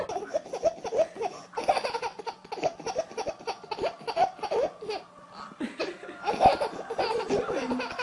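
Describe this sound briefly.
A baby laughing hard, in short repeated bursts of belly laughter.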